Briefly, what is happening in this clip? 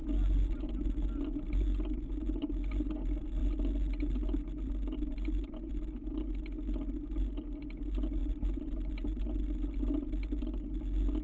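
A mountain bike climbing a gravel track: a steady rumble of tyres rolling on loose gravel, with light rattling and clatter from the bike. It is picked up close by a camera riding on the bike.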